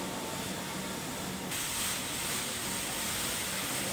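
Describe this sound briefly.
Forklift driving with a front-mounted hydraulic rotary sweeper brush turning against a concrete floor: a steady machine hum under the hiss of the bristles sweeping.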